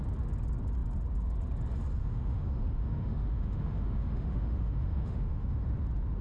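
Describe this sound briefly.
Steady low road and engine noise of a moving car, heard from inside the cabin.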